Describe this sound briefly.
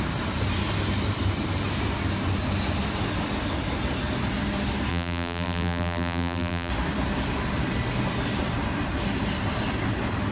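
Intermodal freight train's container well cars rolling past steadily, a continuous rumble and rush of wheels on rail.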